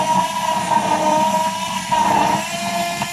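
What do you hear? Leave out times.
Handheld stick blender running steadily, blending a pancake-style batter of flour, milk and eggs in a glass jug; the motor's whine wavers in pitch a few times as it works.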